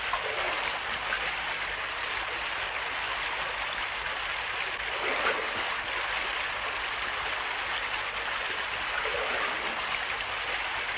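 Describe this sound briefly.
Steady rushing noise, like running water.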